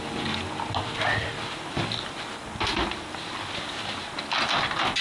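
Handling noise of a phone camera carried against clothing: fabric rubbing over the microphone with scattered clicks and knocks, and a quick run of louder knocks near the end.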